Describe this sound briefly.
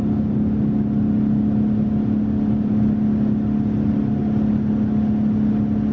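Boeing 787-9 cabin noise during the climb after takeoff, heard inside the cabin over the wing: the Rolls-Royce Trent 1000 turbofans give a steady low hum under an even rush of airflow noise.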